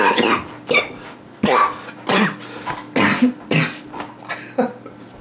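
A man's short breathy vocal bursts close on a studio microphone: one longer falling sound at the start, then about six separate short bursts over the next five seconds, dying away near the end.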